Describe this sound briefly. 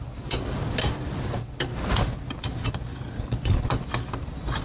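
Irregular metal clicks and clinks of a wrench turning the threaded cam-bearing installation tool as it is backed out of a Harley-Davidson Evolution engine's cam chest, the new cam bearing having been pressed in.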